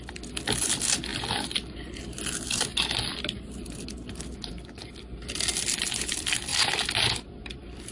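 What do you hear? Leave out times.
A flat blade shaving, scoring and cutting through hard, dried bars of soap in a series of irregular scraping, crunchy strokes, with small cubes and crumbs breaking off. Some strokes are louder than others.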